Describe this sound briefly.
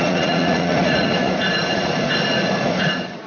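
Train cars rolling past at close range, a steady rumble with a high, steady wheel squeal and a few sharp clacks.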